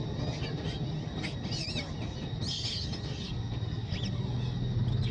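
Several short high-pitched animal chirps and squeaks, the longest and loudest a rough squeal about three seconds in, over a steady outdoor background.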